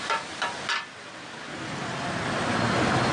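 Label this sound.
spatula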